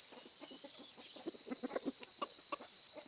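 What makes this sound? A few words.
rooster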